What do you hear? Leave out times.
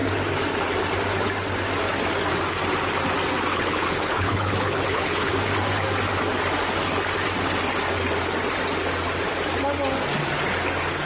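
Small waterfall splashing over rocks into an aquarium tank.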